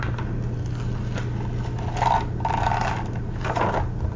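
Clear plastic protective film being peeled back off a sticky diamond painting canvas, crackling and rustling in spells about two seconds in and again near the end, with a few small clicks. A steady low hum runs underneath.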